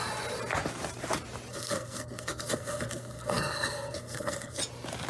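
Old seat bottom cover and foam being worked loose from a C3 Corvette seat's steel zig-zag spring frame: faint scraping and rustling, with one sharp click a little under half a second in.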